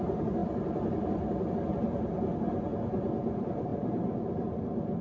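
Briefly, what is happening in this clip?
AEG Lavamat top-loading washing machine running a 95 °C wash, a steady churning noise from the drum and motor.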